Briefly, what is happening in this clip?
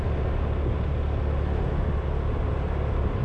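Motor scooter engine running steadily while being ridden, a continuous low hum under road and wind noise, with a few brief louder swells of hiss along the way.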